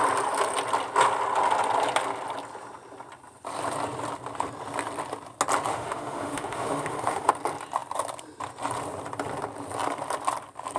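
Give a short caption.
Plastic lip gloss tubes and caps clattering and clicking against each other and the tub as a gloved hand swishes them through soapy water, with water sloshing.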